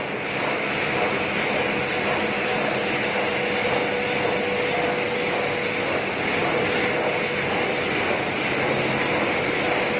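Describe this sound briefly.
Three-layer plastic film extrusion and winding machine running, a steady mechanical din of motors and rollers.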